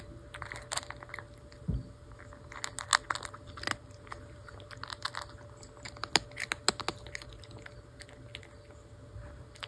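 Domestic cat crunching dry kibble from a stainless steel bowl: a quick, irregular run of small crunches and clicks. A dull thump comes about one and a half seconds in.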